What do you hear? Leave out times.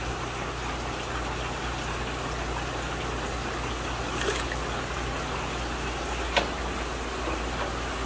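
Steady rushing and bubbling of aquarium aeration and water in a fish room full of tanks, over a low hum, with a few short knocks and splashes scattered through as a large fish net is worked in a tank.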